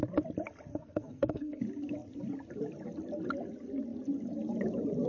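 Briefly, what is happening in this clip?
Scuba divers' exhaled air bubbling out of their regulators, recorded underwater.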